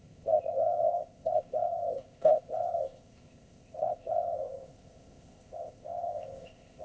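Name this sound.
dove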